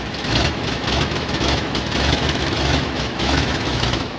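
Jeep J-10's swapped-in Ford 300 cubic-inch inline six running just after starting, a steady engine rumble with an uneven low throb.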